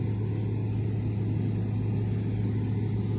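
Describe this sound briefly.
Hydraulic excavator's diesel engine running steadily under working load while the bucket digs into soil and brush.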